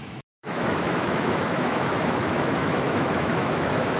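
Water rushing down a narrow rock channel at a small waterfall: a steady rush that comes in suddenly about half a second in, after a brief dropout.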